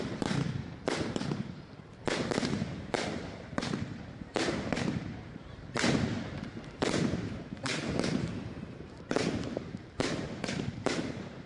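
Aerial fireworks going off in quick succession: a run of loud, sharp bangs at uneven spacing, about two a second, each trailing off in a short rumbling echo.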